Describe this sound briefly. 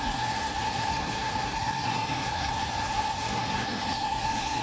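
FPV drone's brushless motors whining at a steady high pitch over the rush of propeller wash and wind, the pitch holding nearly level.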